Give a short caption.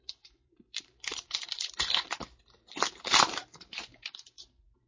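A foil pack of 2014 Panini Certified football cards being torn open and crinkled, with its cards pulled out. Scattered light clicks and taps from handling come first.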